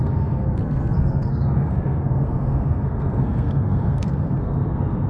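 Steady low hum of distant road traffic, with a bird's quick run of about six falling high chirps about a second in and a few faint clicks.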